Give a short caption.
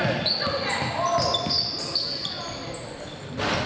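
Basketball game sounds in a gym: many voices of players and spectators calling out over one another.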